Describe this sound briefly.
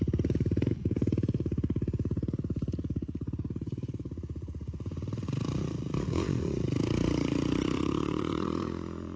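Beta 500 RR-S dirt bike's four-stroke single-cylinder engine, fitted with an FMF exhaust, riding along the street.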